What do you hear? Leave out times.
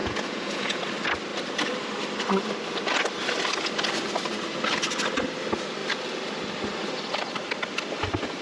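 Honey bees buzzing around opened hives, a steady hum, with irregular sharp clicks and knocks scattered through it.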